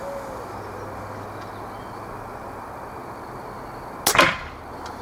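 A .177 Zbroia Hortitsia pre-charged pneumatic air rifle firing once, about four seconds in: a sharp crack with a second crack a fraction of a second after it.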